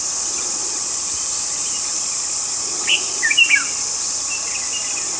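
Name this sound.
bulbul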